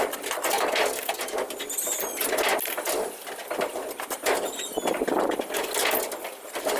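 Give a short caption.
Hand tin snips cutting thin painted steel flashing: a run of short, sharp snips and clicks, with the sheet metal rattling as it is cut and bent.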